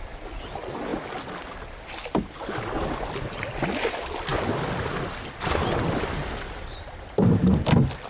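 Paddle strokes in an Old Town canoe: the water swishes and splashes with each stroke. There is a sharp knock about two seconds in and louder knocks near the end.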